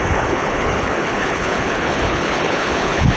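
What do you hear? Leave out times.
Mountain stream running: a steady rush of water.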